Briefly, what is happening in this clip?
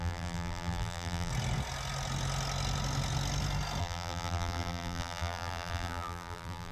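Kubota M7040 tractor's four-cylinder diesel engine running under load while its front blade pushes soil.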